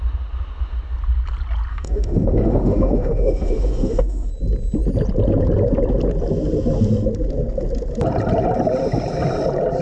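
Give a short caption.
Underwater sound through an action camera's housing: a steady muffled rumble with scuba divers' regulator bubbles gurgling.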